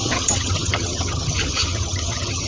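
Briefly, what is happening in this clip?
Steady low electrical hum, of the kind picked up by a sewer inspection camera's recording system.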